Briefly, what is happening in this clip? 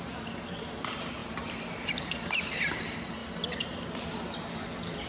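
Badminton rally: a few sharp racquet strikes on a shuttlecock.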